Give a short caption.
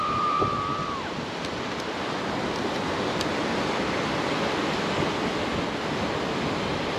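Steady rush of surf breaking on the beach, mixed with wind on the microphone, with a few short, flat high tones over it.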